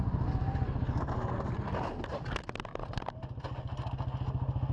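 A vehicle engine running with a fast, even pulsing throughout. About two and a half seconds in comes a quick run of sharp clattering knocks.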